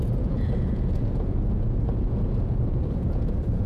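Loud, steady rumble of road and wind noise in a moving car's cabin, heaviest in the low end, with a few faint clicks.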